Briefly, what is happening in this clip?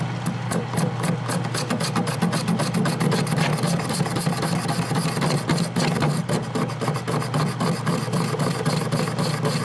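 Metal lathe cutting a cast iron casting with a carbide tool.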